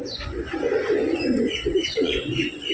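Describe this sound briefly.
Domestic pigeons cooing over and over in short, repeated phrases.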